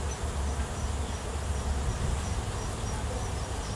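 An insect chirping in short, high, evenly spaced pulses, two or three a second, over a steady low rumble.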